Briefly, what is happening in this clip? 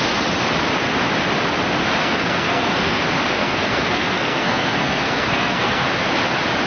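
Waterfall: a continuous, steady rush of falling water.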